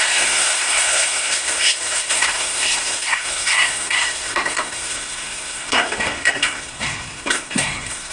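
Hot ghee tempering with dried red chillies and mustard seeds sizzling as it is ladled from a small pan into the rice-and-lentil mixture in an aluminium pressure cooker. Ladle scrapes and clinks come through over it. The sizzle fades, and a few metal knocks follow in the second half as the pan is set back on the stove.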